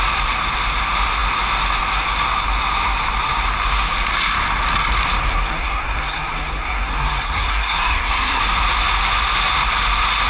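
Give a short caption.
Steady rush of wind over the camera of a paraglider in flight, swelling in short gusts a few times.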